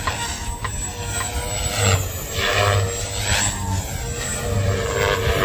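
Radio-controlled model aircraft flying overhead, its motor whine sliding down and up in pitch again and again as it passes back and forth.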